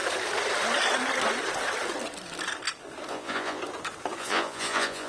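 Water pouring from a plastic bucket into a steel basin, then duck eggs being washed in it: splashing with sharp clicks of eggs knocking against each other and the basin.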